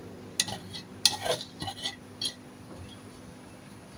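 A handful of faint short scrapes and light clinks, about five in the first two and a half seconds, as grated coconut is scraped from a stainless steel bowl into a steel kadai; then near silence.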